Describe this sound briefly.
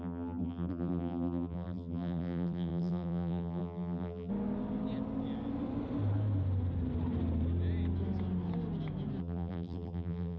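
A car engine driven hard through a cone course, its pitch climbing and dropping again and again as the driver accelerates and lifts between the cones.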